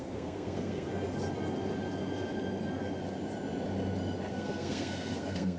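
A steady low rumble with a faint high whine held over it, from something heavy and mechanical running continuously.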